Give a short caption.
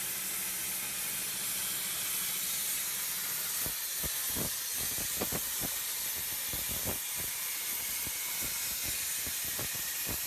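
CNC plasma cutting torch cutting steel plate: the loud, steady hiss of the plasma arc and its air jet.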